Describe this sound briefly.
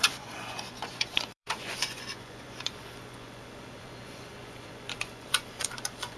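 Copper foil tape being handled and pressed down onto a monitor's sheet-metal shield: irregular clicks and crackles in scattered clusters.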